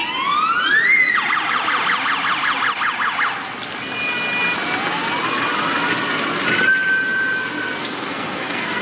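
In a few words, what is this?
siren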